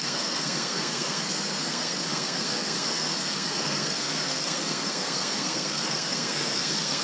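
Steady, even hiss of background noise, brightest in a high band, with no distinct events.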